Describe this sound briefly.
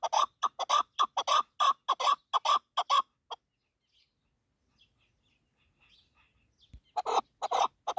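Chukar partridge calling: long runs of rapid, evenly repeated clucking notes, in three bouts separated by short pauses.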